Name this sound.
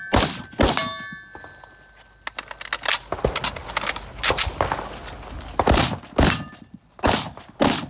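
rifle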